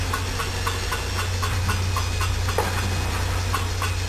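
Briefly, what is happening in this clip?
Electric drill running at low speed, spinning an engine valve against its seat through a hose on the valve stem: lapping the valve with coarse grinding compound.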